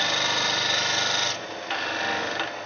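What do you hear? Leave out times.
Turning gouge cutting a spinning golden cypress (Monterey cypress) blank on a wood lathe: a continuous hissing, shaving cut.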